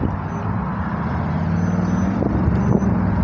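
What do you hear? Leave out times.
Rumble of a freight train's last auto-rack cars rolling past and fading away.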